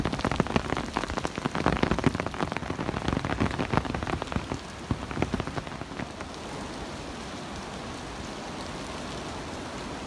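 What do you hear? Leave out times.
Heavy rain falling on stone paving.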